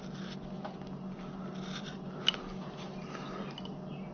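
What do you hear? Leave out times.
Carving knife cutting and scraping into a wooden figure in short strokes, with a few sharp clicks from the blade, over a steady low hum.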